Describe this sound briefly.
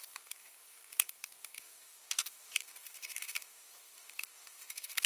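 Small screwdriver turning out screws on the back of an Apex display module's plastic case, with handling of the unit.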